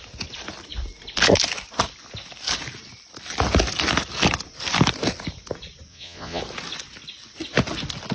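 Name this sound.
rocks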